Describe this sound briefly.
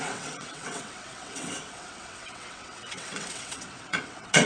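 Potato fries sizzling in hot oil in a stainless steel pot, while a metal slotted skimmer stirs them and lifts them out, clinking and scraping against the pot and plate now and then.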